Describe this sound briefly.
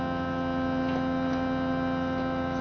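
A steady hum with several held tones.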